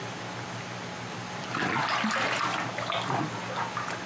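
Water sloshing in a baptismal tank as two people shift their stance in it, starting about two seconds in and lasting a second or two, over a faint steady room hum.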